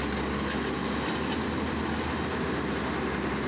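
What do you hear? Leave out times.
Tata Hitachi ZX470 hydraulic excavator's diesel engine running steadily under load, a continuous heavy machinery rumble as it loads soil into a tipper truck.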